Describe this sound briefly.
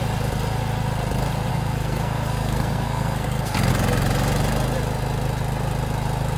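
Small engine of a ride-on DAKR tractor with a front flail mower running steadily while mowing tall grass, slowly fading as it moves away.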